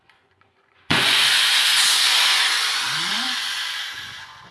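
Compressed air from an air gun venting in one loud hiss that starts abruptly about a second in and fades away over some three and a half seconds.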